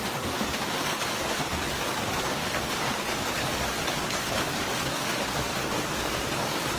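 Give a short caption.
A small waterfall running steadily, two thin falls splashing down the rock into a pool.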